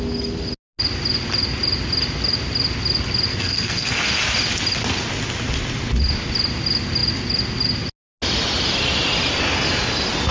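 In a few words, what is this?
outdoor ambience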